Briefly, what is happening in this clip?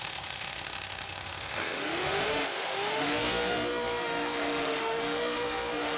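Drag-racing doorslammer car engines at full throttle.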